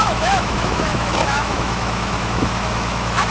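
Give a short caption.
Boat engine running at a steady idle, a low even hum, with children's voices chattering over it.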